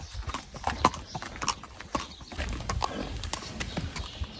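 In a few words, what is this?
horse hooves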